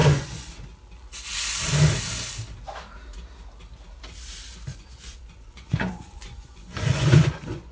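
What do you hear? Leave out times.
An oven opened and the lid of a terracotta clay roasting pot handled on the metal rack.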